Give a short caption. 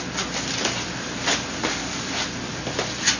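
A cardboard band-saw shipping box being worked open by hand.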